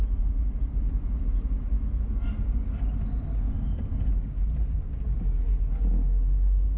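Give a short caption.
Car driving along a street, heard from inside the cabin, with a steady low rumble of engine and road.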